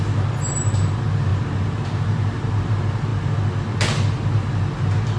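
Steady low hum of kitchen ventilation, with one sharp knock about three and a half seconds in.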